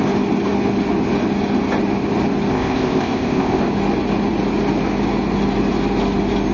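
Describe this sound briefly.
Heavy diesel road-paving machinery running steadily, with a constant low hum.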